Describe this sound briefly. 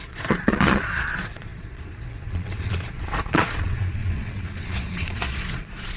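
Cardboard parcel being opened: scissors cutting the packing tape and flaps.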